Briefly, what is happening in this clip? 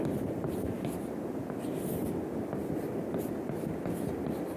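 Chalk writing on a chalkboard.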